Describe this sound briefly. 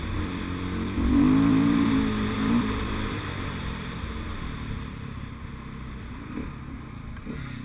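Dirt bike engine heard from on board the moving bike, the throttle opened and closed repeatedly so the note surges up several times and drops back, over a steady rushing noise.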